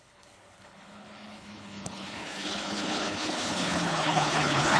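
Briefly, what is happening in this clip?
Rally cars driven flat out on a tarmac stage, one after another. Each engine revs high and drops through gear changes as the car brakes into a bend and accelerates out.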